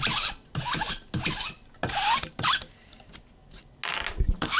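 Sticky lint roller rolled back and forth over a mat, a series of short crackly rasping strokes about two a second, pausing for about a second before two stronger strokes near the end.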